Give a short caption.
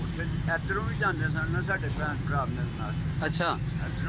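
Steady low rumble of road traffic under an elderly man's Punjabi speech.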